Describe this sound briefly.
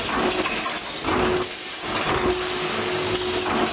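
Big-bag packing machine and high-level palletizer line running.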